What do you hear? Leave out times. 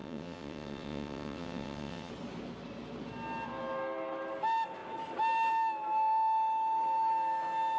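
A diesel locomotive rolls past close by and fades down the track.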